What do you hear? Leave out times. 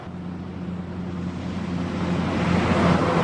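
An engine running steadily.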